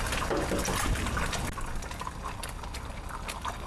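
Eggs frying in hot oil in a nonstick frying pan: as another egg goes in, the oil sizzles and spatters loudly with dense crackling for about two seconds, then settles to a softer crackle.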